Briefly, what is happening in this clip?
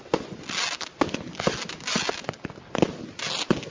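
Klasek Best Price 200-shot 30 mm fireworks cake firing continuously.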